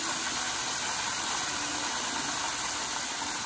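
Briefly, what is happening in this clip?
Flour-coated chicken pieces deep-frying in hot oil in a pot: a steady sizzle.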